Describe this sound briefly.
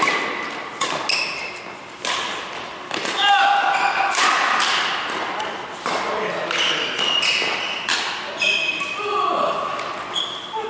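Badminton doubles rally: a quick run of sharp racket strikes on the shuttlecock.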